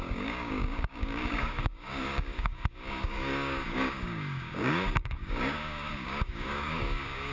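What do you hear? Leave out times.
Honda CRF250R motocross bike's single-cylinder four-stroke engine revving up and falling back again and again as it is ridden hard through the gears. Wind noise and short rattles and knocks from the bike run underneath.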